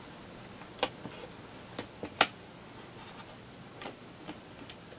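Scattered light clicks, about a dozen at irregular intervals over a faint steady hum, the loudest about two seconds in.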